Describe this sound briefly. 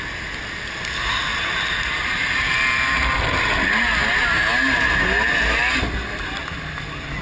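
Snowmobile engine running from a distance and revving harder as the sled speeds up the run-in and launches off the jump ramp, its pitch rising and falling.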